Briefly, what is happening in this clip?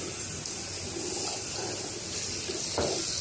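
Masala-coated fish pieces shallow-frying in oil in a nonstick pan: a steady, quiet sizzling hiss.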